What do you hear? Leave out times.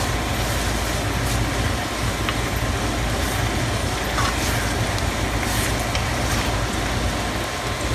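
Meat, onions and tomato sauce sizzling in a hot frying pan as they are stirred with a wooden spoon, with a few light taps and scrapes of the spoon, over a steady low hum.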